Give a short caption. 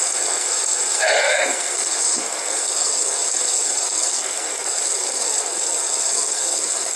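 Steady faint hiss of background noise from the narrator's recording microphone.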